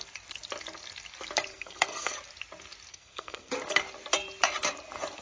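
Chiles frying in hot oil in a small pan, sizzling, while a utensil stirs and scrapes them with irregular clicks and knocks, busiest about one and a half seconds in and again around three and a half to four and a half seconds in.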